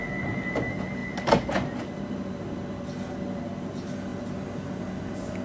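London Overground Class 378 electric train's sliding passenger doors closing. A high warning tone sounds, then the doors shut with a sharp thud about one and a half seconds in, after which the stationary train hums steadily.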